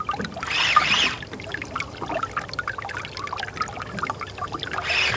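Water lapping and splashing against a small boat's hull on a choppy reservoir, with two short swells of splashing, about half a second in and near the end.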